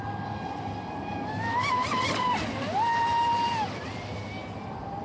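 Radio-controlled Sonicwake V2 speedboat's brushless motor whining as the boat runs across the lake. About one and a half seconds in, the pitch climbs and wavers as it is throttled up. It dips briefly, is held higher for about a second, then eases back to a steady lower whine.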